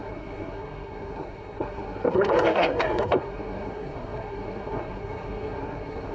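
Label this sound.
machine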